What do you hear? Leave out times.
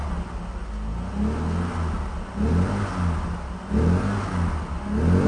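Opel Rekord E2's 2.4-litre four-cylinder engine (Omega A C24NE on a Varajet II carburettor) idling steadily.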